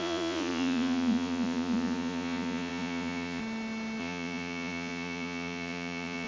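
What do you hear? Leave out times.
Electric motor and propeller of a Stryker RC flying wing, heard from a camera mounted on the plane in flight: a loud, steady whine.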